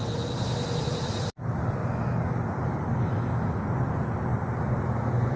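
Outdoor ambience among trees: a steady low rumble of wind on the microphone with a faint, steady high hum above it. It is broken by a moment of total silence a little under one and a half seconds in.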